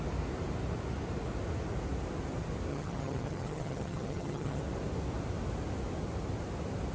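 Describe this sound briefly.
Iguazú Falls: the steady, dense rush of a huge volume of water pouring over the falls, heaviest in the low end.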